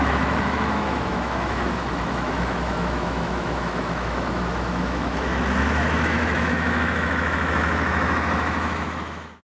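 A heavy engine running steadily as a low hum under a wash of outdoor noise. It cuts off abruptly near the end.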